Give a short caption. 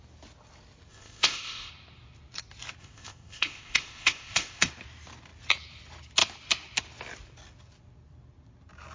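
Sharp, hard knocks from handling the removed dirty cabin air filter.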